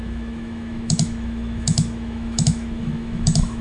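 Computer mouse clicked about four times, roughly a second apart, over a faint steady hum.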